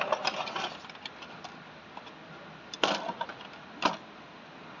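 Metal tools clinking and tapping on the steel parts of a dismantled truck starter motor: a quick run of clinks at the start, another short cluster about three seconds in, and a single sharper knock a second later.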